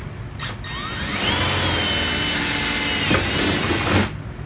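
Cordless drill spinning up with a rising whine about a second in, running steadily with a brief dip, then stopping about four seconds in: drilling a mounting hole through a plastic fender flare.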